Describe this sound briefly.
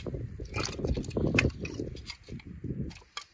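Split firewood sticks knocking and clattering against each other as they are dropped and laid out on gravel, in many short irregular knocks.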